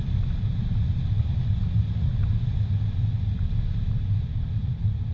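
A car driving steadily on a paved highway, heard from inside the cabin: a constant low rumble of tyres, engine and wind.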